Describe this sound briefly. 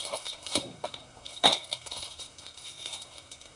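A cardboard hanger box of trading cards being opened and the plastic wrapper around the card stack crinkled and torn off, with many small crackles.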